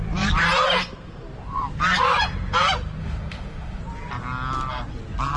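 A flock of white domestic geese honking repeatedly: about six loud honks, the longest about half a second in and a softer one just past the middle.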